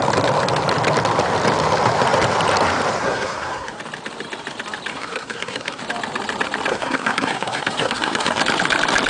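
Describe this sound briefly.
A long train of garden-railway coaches rolls past close by, its wheels making a rapid, continuous clatter on the small-scale track.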